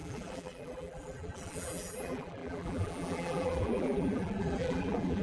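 Union Pacific intermodal train's double-stack container well cars rolling past close by, a steady rumble and clatter of steel wheels on rail, with a brief high wheel squeal about one and a half seconds in.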